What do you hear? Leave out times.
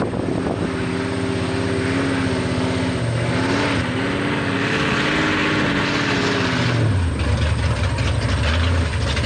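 Lifted Ford short-bed mud truck's V8 on open headers revving hard while it churns through a mud pit, the engine note rising and falling.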